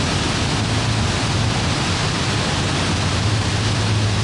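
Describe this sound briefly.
Water of the Fountain of Wealth's large public fountain rushing and splashing steadily, as a central jet and streams from its bronze ring fall into the basin, with a low hum underneath.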